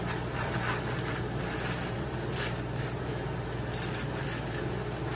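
Steady low background hum with a constant hiss, and faint rustling of a shower cap being pulled on and adjusted over the hair.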